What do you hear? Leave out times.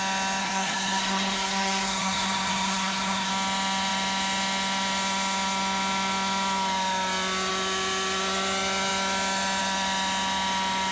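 Large-scale Vario Schweizer radio-controlled model helicopter, its engine and rotor running with a loud, even drone while it hovers low.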